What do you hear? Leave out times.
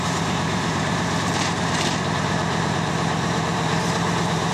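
An Lxd2 narrow-gauge diesel locomotive's engine working hard under load as it struggles on wet rails to pull four empty standard-gauge wagons on transporters.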